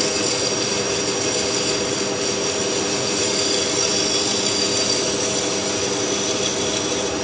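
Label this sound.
band saw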